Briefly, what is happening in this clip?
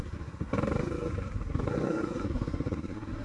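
Honda 400EX's single-cylinder four-stroke engine idling steadily.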